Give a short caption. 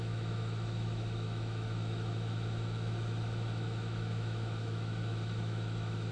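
Small single-engine propeller plane's piston engine and propeller droning steadily in flight.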